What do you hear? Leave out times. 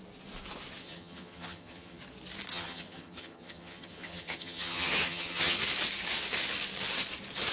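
Plastic bags crinkling and rustling in irregular bursts as they are handled: a clear plastic food bag being opened out and a potato chip bag moved.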